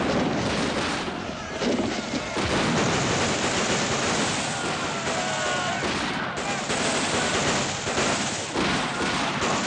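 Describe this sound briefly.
Battle sound: flintlock musket and rifle gunfire with explosive booms, over many men shouting and yelling. The shots and blasts come densely and without pause.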